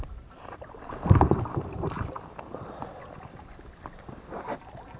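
Water splashing and sloshing beside an inflatable boat as a hooked pike is scooped out with a landing net. The biggest splash comes about a second in, followed by smaller sloshes.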